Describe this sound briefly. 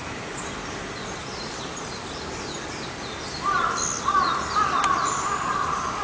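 Birds chirping in short, repeated high notes over steady outdoor background noise.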